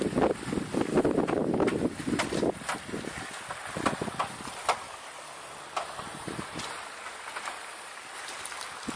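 Wind buffeting the microphone, heaviest in the first three seconds and easing after, with scattered sharp clicks and knocks.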